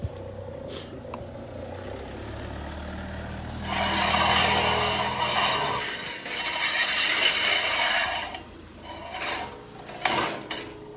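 A heavy vehicle's engine running close by with a low drone, then a louder rushing noise for about four to five seconds as it goes past, fading away near the end.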